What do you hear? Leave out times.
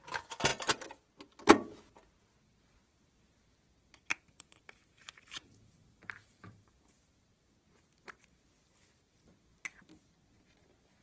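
Plastic makeup cases handled over a glass tray.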